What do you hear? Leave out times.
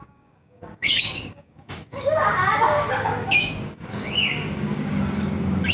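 Lovebird calling: sharp, shrill chirps and short squawks, some gliding in pitch.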